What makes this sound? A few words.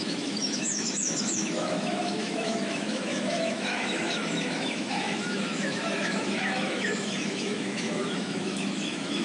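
bird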